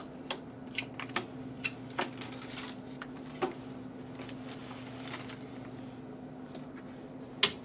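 Poker chips and cards being handled on a table: a run of light clicks, most of them in the first four seconds, and one sharper click near the end. A steady low hum runs underneath.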